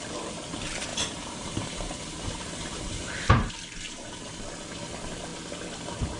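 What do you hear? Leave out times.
Kitchen work noises over a steady hiss.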